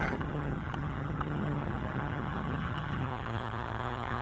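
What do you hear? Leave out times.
Rumbling handling noise on a camera inside a plastic waterproof housing mounted on a toy RC boat.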